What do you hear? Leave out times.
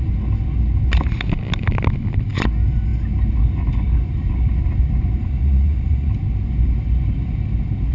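Cabin noise of a Boeing 777-200 landing, heard from a window seat over the wing: a steady low rumble of engines and airflow.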